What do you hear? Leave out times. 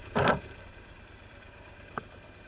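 Yamaha Super Ténéré's parallel-twin engine running low and slow, with several loud sudden scrapes and slaps as palmetto fronds and brush hit the bike and camera.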